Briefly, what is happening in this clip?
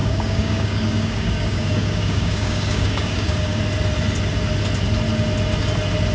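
Steady low hum and rumble of city office background noise, with a constant faint tone above it, an even hiss and a few faint scattered ticks.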